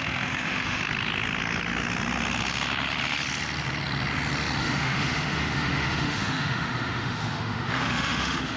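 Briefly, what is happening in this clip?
International Harvester 3588 2+2 tractor's DT-466B six-cylinder turbo diesel running as the tractor drives.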